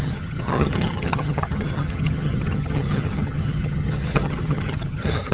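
Downhill mountain bike ridden down a dirt trail: wind rumble on the microphone, with tyres and frame rattling over the ground, easing off near the end.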